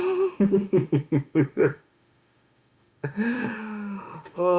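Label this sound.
laughter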